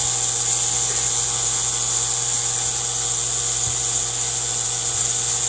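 Steady background drone: a low, even hum with a high, steady hiss above it, unchanging throughout.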